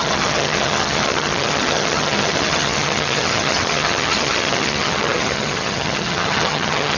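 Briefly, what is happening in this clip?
Sea surf washing and breaking among large boulders on a rocky shore: a steady, unbroken rush of moving water.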